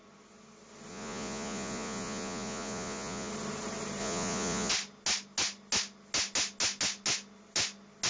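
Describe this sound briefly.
A homemade oil-filled high-voltage capacitor bank, charged from a flyback supply, discharging across a spark gap.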